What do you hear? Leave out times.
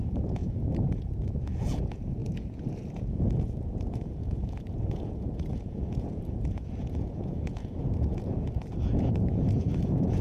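Boots walking fast through snow on lake ice.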